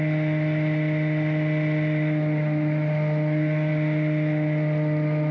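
RC bait boat's electric motors running at a steady speed, heard from on board: a constant buzzing hum at one fixed pitch.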